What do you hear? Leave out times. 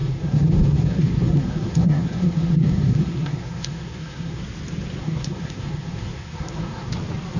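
Thunder.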